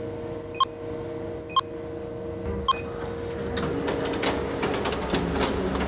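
Sharp MX-6500/MX-7500 copier touchscreen giving short key-press beeps, three of them about a second apart, over a faint steady hum. In the last few seconds a faint wash of sound slowly rises.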